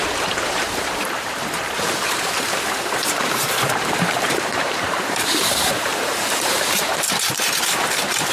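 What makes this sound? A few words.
grill basket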